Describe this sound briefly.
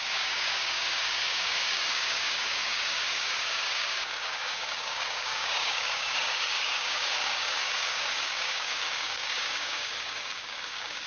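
Dried beans pouring in a dense, continuous rattling stream.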